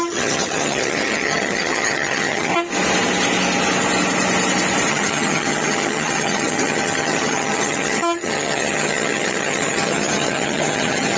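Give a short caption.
Bus driving on the road, heard from the driver's cab.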